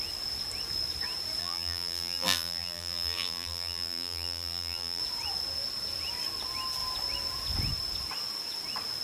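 Outdoor nature ambience: a steady high-pitched insect drone with short rising bird chirps repeating about twice a second and a few lower whistled bird calls. A sharp click about two seconds in and a low thump about seven seconds in.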